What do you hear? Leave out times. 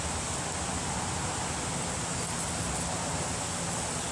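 Bees buzzing as they forage among the flowers, over a steady high-pitched insect chorus.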